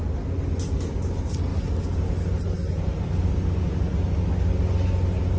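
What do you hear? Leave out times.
Interior of a moving passenger train: the steady low rumble of the running train and its wheels on the rails.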